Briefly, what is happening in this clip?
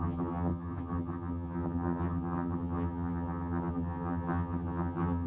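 A cross-country mountain bike being ridden on a rough tarmac lane, heard from a camera on the bike or rider: a steady low rumble of tyres and wind on the microphone, with frequent small knocks and rattles over bumps.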